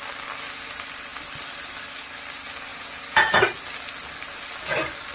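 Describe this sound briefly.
Chopped onion sizzling steadily in hot oil in a kadhai.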